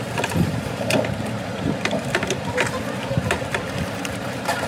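Scattered short clicks and rustles of handling, over a steady background noise with indistinct voices.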